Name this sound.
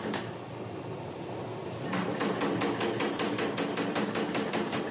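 hammering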